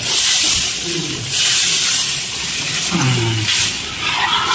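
Water poured from a pot into a simmering curry in a cast-iron wok, splashing and hissing in a few surges about a second long each.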